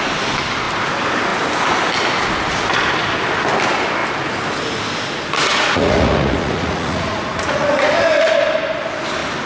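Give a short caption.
Ice hockey play heard in a rink: sharp clacks of sticks and puck over a steady noise of skating and the arena.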